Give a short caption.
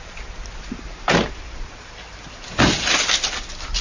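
Car doors slammed hard.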